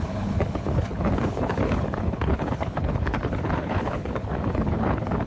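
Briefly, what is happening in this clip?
Wind buffeting the microphone hard over a small fishing boat running underway.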